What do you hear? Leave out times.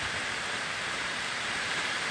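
Steady rain falling on tree foliage: an even, continuous hiss.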